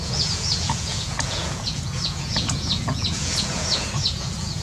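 Birds chirping: a quick, steady run of short, high, downward-sliding chirps, over a low steady rumble.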